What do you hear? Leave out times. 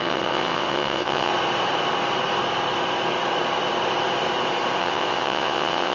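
Colchester Triumph 2000 centre lathe running: a steady mechanical hum with whining tones from the headstock gearing, the mix of tones changing a few times.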